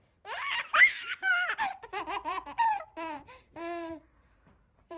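Baby laughing in high-pitched bursts: a loud squeal about half a second in, then a quick run of short laughs, tailing off into a few shorter calls with pauses near the end.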